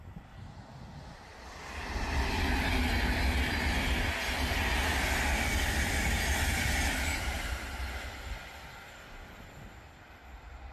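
Avanti West Coast Pendolino electric express train passing at speed: a rushing rumble of wheels on rail. It swells about one and a half seconds in, stays loud for several seconds as the coaches go by, then fades away.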